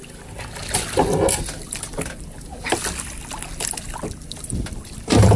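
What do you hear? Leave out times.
Irregular knocks and thumps on a small outrigger fishing boat as a fisherman handles his line, over a steady wash of wind and sea.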